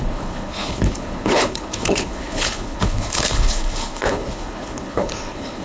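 Plastic shrink wrap crinkling and tearing as a sealed trading-card hobby box is unwrapped and handled, a string of short crackles and knocks with the loudest about four seconds in.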